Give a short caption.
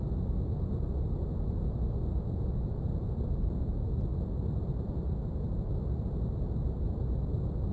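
Spaceship-cockpit ambience: a steady, deep rumbling noise like brown noise, with faint steady high tones above it.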